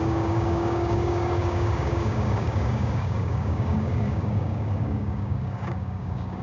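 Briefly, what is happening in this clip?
2011 Corvette Z06's 7.0-litre LS7 V8 running hard at track speed.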